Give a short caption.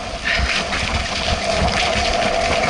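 Mountain bike riding fast over a rough dirt forest trail: tyres rolling on dirt and the bike and its mounted camera rattling and knocking irregularly over bumps and roots.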